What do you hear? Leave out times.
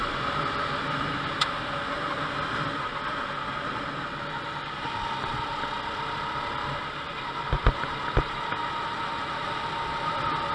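Rental go-kart engine running at speed, its pitch rising and falling with the throttle through the corners, over a steady rush of noise.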